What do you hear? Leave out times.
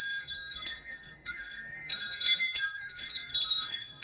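Wind chimes ringing, many high tones struck irregularly and overlapping in a continuous jangle.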